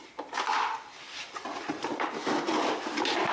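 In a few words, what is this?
drill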